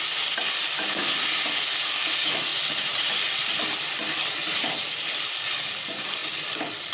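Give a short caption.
Chopped cucumber sizzling as it fries in oil and onion-tomato masala in a stainless steel kadai, stirred with a steel ladle that knocks and scrapes against the pan a few times.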